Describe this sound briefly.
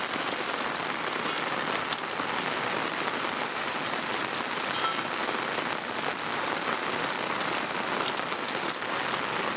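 Steady rain falling, with many individual drops ticking on nearby surfaces.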